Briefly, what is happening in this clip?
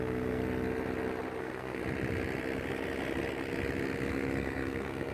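Paramotor engine and propeller running steadily in flight.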